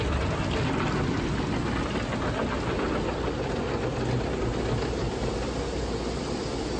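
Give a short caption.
MacNeil tunnel car wash heard from inside the car's cabin: wash equipment and water working over the body and glass as a steady rushing noise.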